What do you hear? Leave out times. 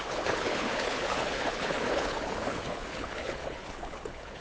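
Small ocean waves washing in.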